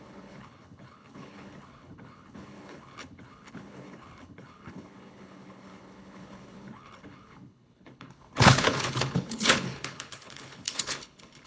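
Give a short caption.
Epson inkjet all-in-one printer at work. A few clicks come first.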